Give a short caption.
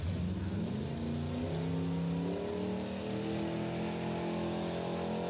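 Competition pulling vehicle's engine at full throttle through a pull.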